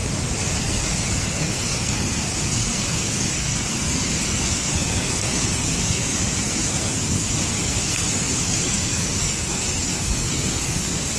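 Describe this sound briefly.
Steady rush of a shallow river running over rock, with a small waterfall upstream, heard as an even hiss.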